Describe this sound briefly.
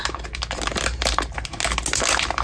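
Silver foil Pop Mart blind-box bag crinkling and tearing as it is pulled open by hand: a dense, irregular run of crackles.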